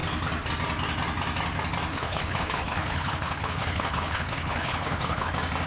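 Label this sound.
motorcycle engine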